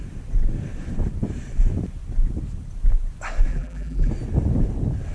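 Footsteps of a person walking up a steep, rough hillside through low scrub and loose stones, a thud about every half second to second, with a few brief scratchy sounds in between.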